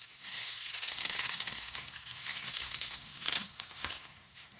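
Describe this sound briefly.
Clear plastic protective film on a diamond painting canvas crinkling and rustling as it is smoothed down onto the sticky adhesive with a plastic scraper and a hand.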